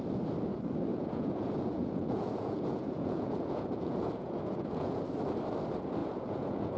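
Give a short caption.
Four-engined British Airways Boeing 747-400 passing overhead at go-around thrust as it climbs away after an aborted landing: a steady, heavy jet rumble mixed with gusty wind buffeting the microphone.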